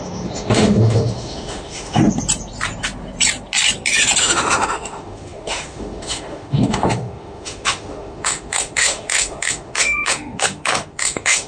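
Kitchen utensils and containers handled over a bowl: scattered light clicks and taps, a short scraping rustle about three and a half seconds in, then a quick run of sharp ticks, about three a second, in the last few seconds.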